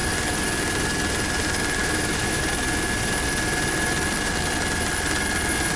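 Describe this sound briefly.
Helicopter engine and rotor noise heard from inside the cabin: a steady drone with a constant high whine over it.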